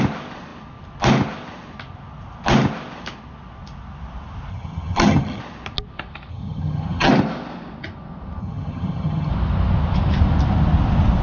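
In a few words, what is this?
pistol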